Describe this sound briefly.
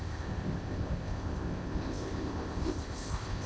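Tank cars of a CSX freight train rolling past close by: a steady rumble of steel wheels on rail.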